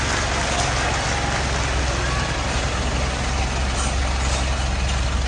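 Mitsubishi Strada pickup's engine running steadily at low revs, a continuous low hum, as the truck creeps slowly away.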